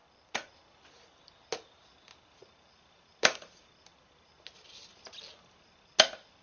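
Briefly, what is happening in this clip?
Steel corn knife chopping through a large yellow squash into a wooden stump: more than a dozen sharp chops at irregular intervals.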